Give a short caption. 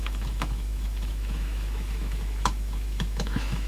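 Irregular small clicks and taps of plastic parts as a cassette deck's tape mechanism is handled and worked on by hand, over a steady low hum.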